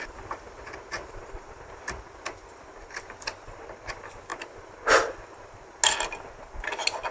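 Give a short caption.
Small carving chisel paring and scraping a recess into a wooden block.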